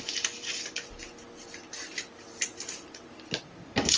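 Basketball trading cards being handled and slid across a tabletop: faint scattered rustles and light clicks.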